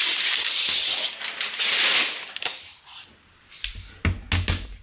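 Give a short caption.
Paper protective wrapping on a new MacBook Pro being peeled off and unfolded by hand.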